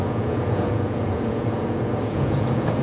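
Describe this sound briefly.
Steady low rumble with a faint hum.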